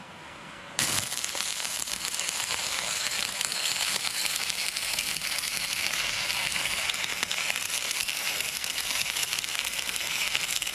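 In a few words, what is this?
arc welder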